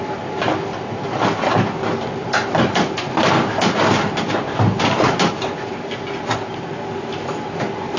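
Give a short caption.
Irregular knocks, scrapes and clunks of a washing machine's plastic outer tub and drum being worked loose and pulled forwards against the metal cabinet and hoses, over a faint steady hum.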